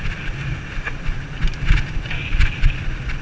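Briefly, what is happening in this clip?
Wind buffeting the microphone of an action camera moving fast over a rough sandy trail, with frequent thumps and rattles as the camera jolts over bumps.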